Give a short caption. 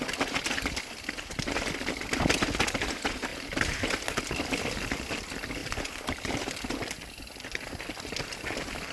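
Mountain bike riding down a rough trail: tyres rolling over dirt and rock with constant knocks and rattles from the bike.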